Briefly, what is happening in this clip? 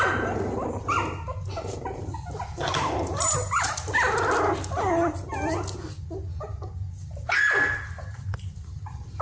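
Young puppies play-fighting.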